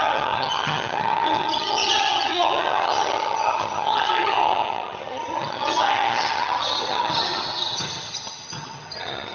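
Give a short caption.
Basketball being dribbled on a gym's hardwood court during live play, with short sharp bounces, under players' voices calling out.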